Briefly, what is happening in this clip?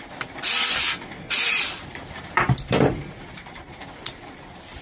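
Cordless drill-driver spinning in short bursts as it drives the screws of a UK three-pin mains plug.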